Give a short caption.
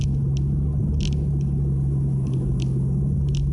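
Nissan Fuga 350GT's 3.5-litre V6 and one-off quad exhaust heard from inside the cabin while driving.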